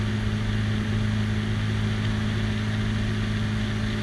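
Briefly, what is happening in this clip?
Single-engine biplane's piston engine and propeller in cruising flight, a steady, unchanging drone.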